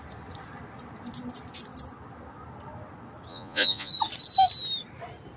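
A dog barking in short sharp bursts, faint about a second in, then louder and with a high whining tone about three and a half to four and a half seconds in.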